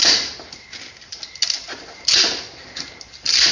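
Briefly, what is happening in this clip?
Aviation tin snips cutting lengthwise through a flexible water heater hose's braided stainless-steel jacket and rubber lining.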